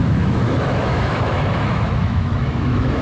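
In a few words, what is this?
jet engine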